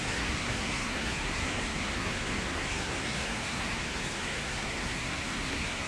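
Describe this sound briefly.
Heavy rain and strong wind in a storm: a steady, dense hiss of rain, with uneven rumbling from gusts on the microphone.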